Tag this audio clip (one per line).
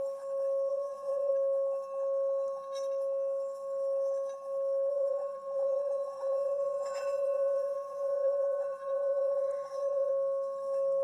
Buddhist
bell
bowl
Singing-bowl
Singing
Meditation